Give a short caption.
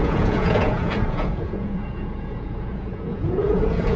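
John Deere 317G skid steer's diesel engine running under load while towing a box blade over gravel.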